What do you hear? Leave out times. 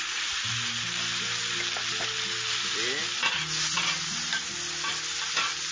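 Diced onion, chile and tomato sizzling steadily in bacon grease on a Blackstone flat-top griddle.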